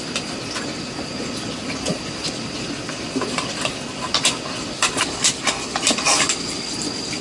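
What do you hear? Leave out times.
Kitchenware clinking and knocking.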